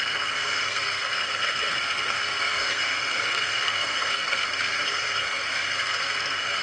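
Eureka Mignon Manuale espresso grinder with 50 mm flat burrs running steadily and loud while grinding coffee beans into a portafilter.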